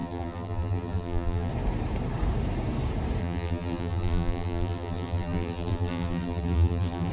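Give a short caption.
Low, steady rumble of a car's engine and tyres heard from inside the cabin while driving.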